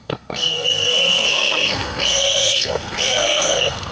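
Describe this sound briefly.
Warthog squealing in distress as a leopard holds it.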